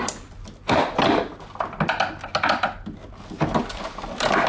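Screwdriver levering at the plastic top lid of a Maytronics robotic pool cleaner: irregular plastic clicks and knocks as the lid is prised loose, the loudest about a second in and again near the end.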